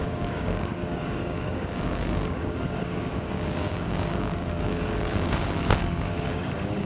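Twin electric motors and propellers of a Twinstar RC plane running steadily, heard from its onboard camera with wind rushing past. One sharp click comes near the end.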